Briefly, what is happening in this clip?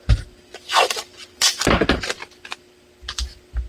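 Blue painter's tape being pulled off the roll, torn and rubbed down by hand over the blocking on a pistol and its flashlight, in irregular bursts of ripping and rubbing over a faint steady hum.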